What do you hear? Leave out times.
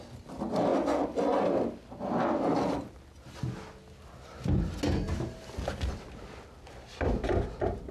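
Hand work at a square opening cut through a wooden cabin wall: scraping and rubbing at the insulation lining the hole, with knocks against the wood.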